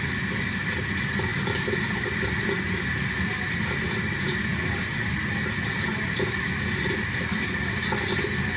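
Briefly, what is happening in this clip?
Bathroom sink tap running steadily into the basin during tooth-brushing.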